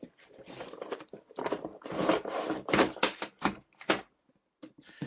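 Cardboard packaging of a fan box being opened and pulled off by hand: a quick run of sharp clicks and scraping rustles. After a short pause near the end come a few more taps.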